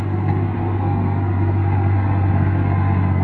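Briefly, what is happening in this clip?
Tractor engine running steadily with a low, even drone as the tractor hauls a loaded trolley of earth.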